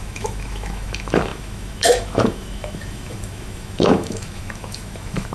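A person drinking cola from a glass mug: a few faint, separate gulps and swallows.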